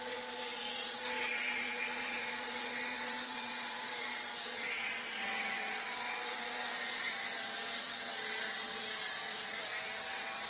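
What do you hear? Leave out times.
Angle grinder with a diamond multi-purpose cutting blade slicing along a foam-cored sandwich panel: a steady motor whine under continuous cutting noise.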